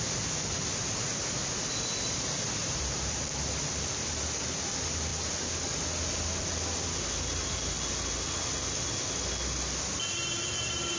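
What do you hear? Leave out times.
Heavy rain falling steadily, an even hiss, with a low rumble coming and going underneath.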